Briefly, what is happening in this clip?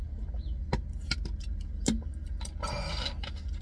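Small clicks and knocks of a plastic drink bottle and food packaging being handled.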